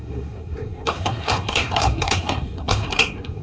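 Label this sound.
ceiling fan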